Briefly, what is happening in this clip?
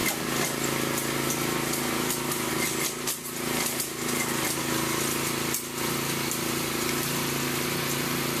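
An engine runs steadily at a constant speed throughout.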